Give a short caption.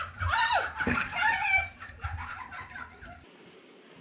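A person shrieking in a tiled bathroom, about five high-pitched cries in a row, over a hand-held shower spraying and splashing water in a bathtub.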